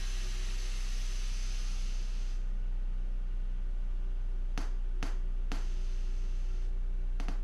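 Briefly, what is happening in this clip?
Air Lift 3P air suspension on a Nissan Sentra letting air out.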